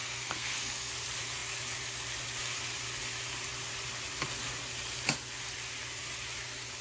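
Ground beef with onion and garlic sizzling steadily in a frying pan while being stirred with a wooden spoon. Two short knocks come a little past the middle, the second louder.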